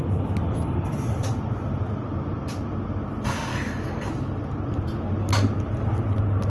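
Inside a city bus: the engine hums steadily under rattles and clicks from the cabin, with a short air hiss about halfway through and a sharp click near the end.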